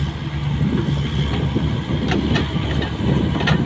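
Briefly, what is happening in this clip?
Caterpillar 305.5E2 mini excavator's diesel engine running steadily as the boom and bucket dig in a ditch, the engine note swelling and easing with the work.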